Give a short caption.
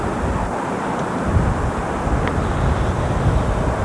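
Wind buffeting the camcorder microphone over a steady background hiss.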